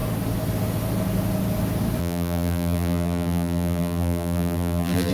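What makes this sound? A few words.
machine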